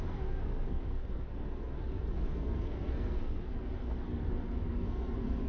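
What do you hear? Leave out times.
Suzuki Every Wagon kei minivan driving in heavy rain.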